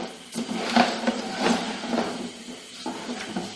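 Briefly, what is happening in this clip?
Push cable of a sewer inspection camera being fed down the line, with irregular sliding and rattling and a few sharper knocks.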